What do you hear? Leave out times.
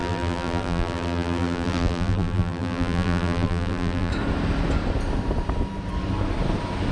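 Four-wheel-drive safari vehicle's engine running as it drives along a rough, muddy dirt track, with steady road and tyre noise.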